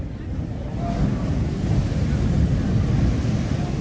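Sea surf breaking on a rocky shore, a steady wash of noise, with wind buffeting the microphone and adding a low rumble. It grows louder about a second in.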